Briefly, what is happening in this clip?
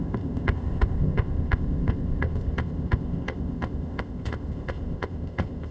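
Truck's diesel engine running at low speed, heard inside the cab.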